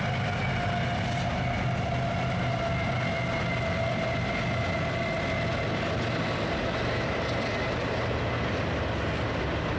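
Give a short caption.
Several CSX diesel-electric locomotives passing at speed at the head of a train, their engines running loudly and steadily. A whining tone slowly falls in pitch as they go by.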